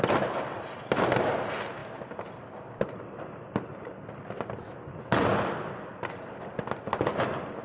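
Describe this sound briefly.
New Year's Eve fireworks over a city: a continuous barrage of rocket and firecracker bangs and crackling from many directions.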